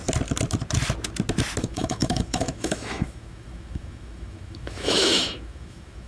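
Typing on a computer keyboard: a quick run of key clicks lasting about three seconds. A short breathy exhale follows near the end.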